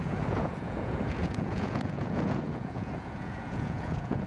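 Wind buffeting the microphone, a loud, uneven rumble with no clear pitch.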